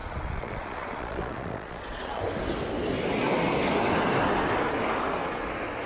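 Small sea wave breaking and washing up the sand, a rush that swells to a peak about halfway through and fades away.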